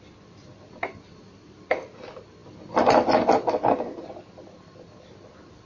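A broken ceramic shard knocked and slid on a hard tabletop: two single clicks, then a quick rattling clatter of clinks lasting about a second, around two and a half seconds in.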